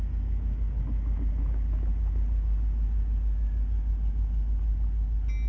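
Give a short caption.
Diesel locomotive engine running with a steady low rumble.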